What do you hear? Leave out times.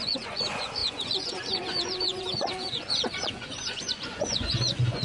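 A brood of chicks a few days old peeping continuously.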